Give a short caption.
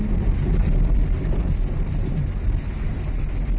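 Car driving along a mountain road, a steady low rumble of engine and road noise.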